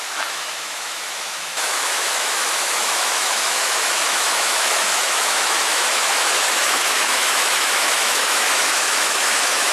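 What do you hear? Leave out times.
Shallow river rushing over a bed of rocks and boulders, a steady even rush.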